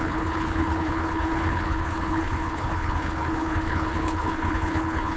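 Steady background hiss with a constant electrical hum, with one faint click a little past halfway.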